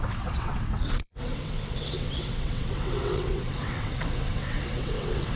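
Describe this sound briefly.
Birds calling in the open: short high falling chirps and a few low clucking calls over a faint steady hum.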